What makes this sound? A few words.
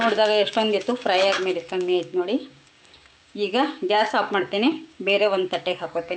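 frying food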